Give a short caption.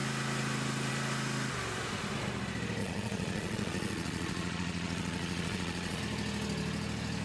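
Riding mower engine running just after a cold start.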